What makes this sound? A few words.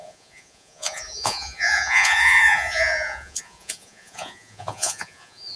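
rooster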